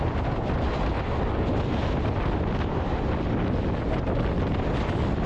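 Steady, loud wind noise buffeting the microphone, a dense rush with no breaks.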